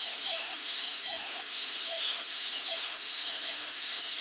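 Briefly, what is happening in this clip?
Corded handheld electric grinder running and grinding the dull edge of a steel Dixie Chopper mower blade.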